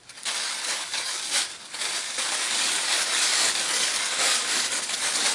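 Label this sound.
tissue paper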